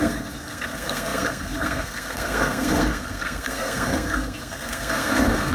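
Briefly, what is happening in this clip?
Water from a Bosch dishwasher's spray arms splashing and drumming against the racks and tub walls mid-wash, heard from inside the machine, with a steady hum underneath.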